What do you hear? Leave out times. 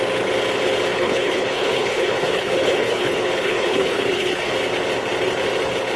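Electric stand mixer running steadily at its lowest speed, beating cookie dough as flour is added a little at a time.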